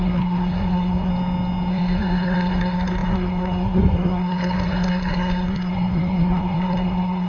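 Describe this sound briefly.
Bow-mounted electric trolling motor running with a steady hum.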